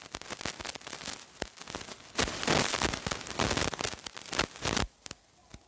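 Pen scratching across paper as a hand writes words, a quick irregular run of scratchy strokes that stops about four and a half seconds in.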